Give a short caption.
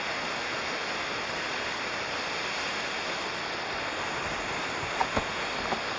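Waterfall's steady rush of falling water, an even wash of noise.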